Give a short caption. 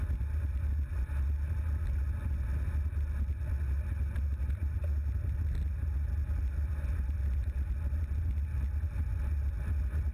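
Wind buffeting the microphone of a handlebar-mounted GoPro HD2 on a moving road bicycle: a loud, steady low rumble with a faint hiss above it.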